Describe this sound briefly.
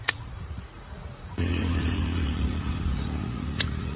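Pruning shears snipping sugar apple stems.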